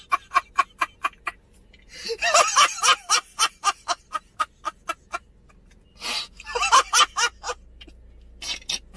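A man laughing hard: a long run of quick, breathy cackles, about five a second, breaking into two louder, higher bursts of laughter about two and a half and six and a half seconds in.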